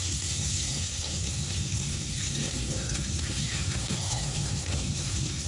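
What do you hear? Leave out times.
Fish frying in a pan over a wood fire: a steady sizzle with scattered small pops and ticks.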